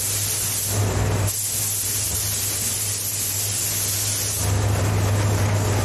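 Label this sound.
spray gun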